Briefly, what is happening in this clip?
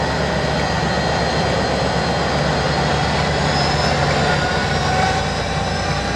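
Class 57 diesel locomotive 57314 pulling away with its train.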